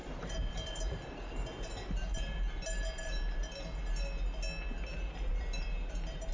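Cowbells on grazing cattle ringing at several different pitches, each note starting and stopping irregularly, over a steady low rumble of wind and riding noise.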